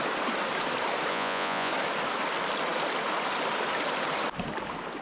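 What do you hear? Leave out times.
Shallow rocky stream rushing and gurgling over stones, a steady wash of water.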